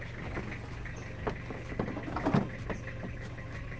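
Pickup truck engine idling with a steady low hum while people climb into its metal load bed, with scattered knocks and footfalls on the bed.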